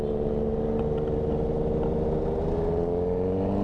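Motorcycle engines running at a steady cruise, a continuous droning exhaust note whose pitch shifts about three seconds in.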